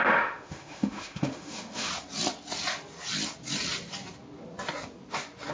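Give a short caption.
Hard plastic grabber jaws of a Darlac Grab n Lift being handled and rubbed.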